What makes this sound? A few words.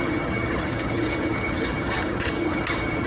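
hum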